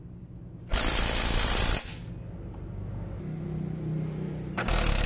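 Cordless impact wrench with a deep socket hammering on the monoshock's upper mounting nut to break it loose, in two bursts: one about a second long starting about a second in, and another starting near the end.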